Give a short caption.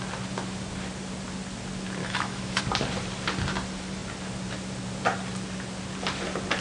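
Scattered light clicks and taps, a dozen or so at uneven intervals, from a Dalmatian in a basket muzzle being hand-fed treats, over a faint steady hum.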